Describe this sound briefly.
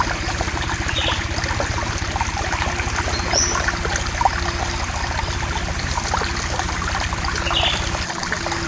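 Open wood fire crackling: a steady dense stream of small pops and ticks.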